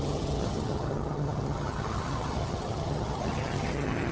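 Thunderstorm outside: a steady rushing of wind and rain over a low rumble, growing louder about four seconds in.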